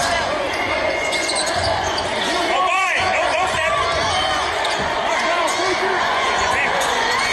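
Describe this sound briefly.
Basketball game in a gymnasium: a basketball bouncing on the hardwood court and sneakers squeaking, over a steady hubbub of crowd voices.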